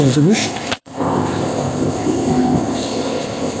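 Indistinct voices talking, broken by a sudden brief dropout about a second in, then a steady low murmur of background voices.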